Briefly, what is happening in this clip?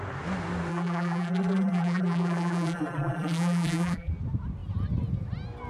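Racing car engines at a slalom.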